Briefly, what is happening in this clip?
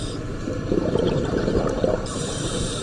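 Scuba diver breathing through a regulator underwater.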